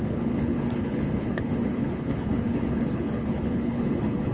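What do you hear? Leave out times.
Jet airliner cabin noise during the climb after take-off, heard from a window seat over the wing: the turbofan engines run steadily with a constant low hum.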